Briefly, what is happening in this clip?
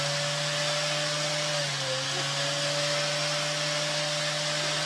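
A loud electric motor starts suddenly and runs at a steady pitch with a strong hiss.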